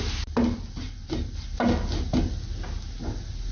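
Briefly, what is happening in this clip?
Wooden spatula stirring and scraping a shredded beef and onion filling in a frying pan.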